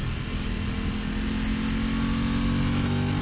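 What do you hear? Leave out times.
Aprilia RS660's parallel-twin engine running under way.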